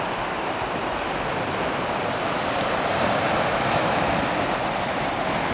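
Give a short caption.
Small sea waves breaking and washing over a stony shore.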